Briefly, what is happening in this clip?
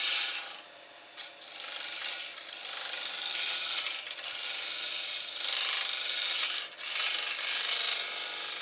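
Record Power Coronet Herald wood lathe running with a steady hum.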